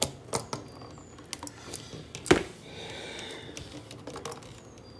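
Light, scattered clicks and taps from handling a screwdriver, an electrical receptacle and its stiff aluminum wires at the screw terminals, with one sharper click about two and a half seconds in.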